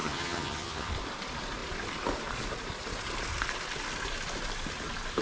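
Water in a temple garden stream running steadily.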